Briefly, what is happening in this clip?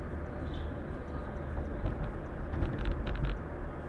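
Steady road and tyre noise with a low engine hum from a car driving at expressway speed, heard inside the car.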